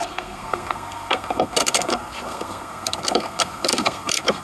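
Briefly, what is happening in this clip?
A screwdriver undoing T20 Torx screws in a car's plastic glove-box trim. There are a few scattered clicks.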